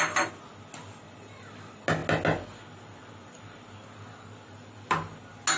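Spoon and dishes clinking and knocking on a kitchen counter while spices are measured into a mixing bowl: a clink near the start, a short cluster about two seconds in, and a busier run of clinks in the last two seconds.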